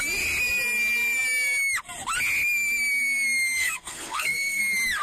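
A young woman screaming: three long, high-pitched shrieks, each held a second or two with a short break between, the last one dropping lower near the end.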